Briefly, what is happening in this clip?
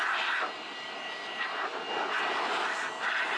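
XPOWER A-2 Airrow Pro electric air duster running: a steady motor whine over a rush of air as it blows dust out of a computer case.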